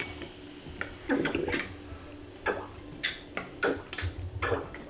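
Small plastic squeeze droppers clicking and tapping against a glass jar and a plastic tub while drawing up and dripping vinegar: about ten short, separate taps with light drips of liquid.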